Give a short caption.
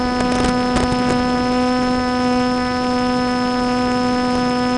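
Electric brushless outrunner motor and propeller of a small flying wing, heard through the onboard microphone as a steady whine.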